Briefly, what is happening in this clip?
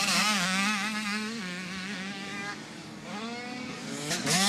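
Dirt bike engines revving, the pitch rising and falling again and again as the riders accelerate and shift through corners on a motocross track. The sound changes abruptly a few times.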